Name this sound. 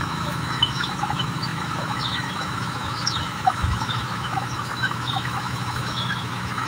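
bird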